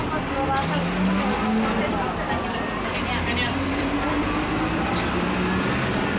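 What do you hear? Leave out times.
City bus engine running as the bus drives, a steady low drone whose pitch rises several times as it picks up speed.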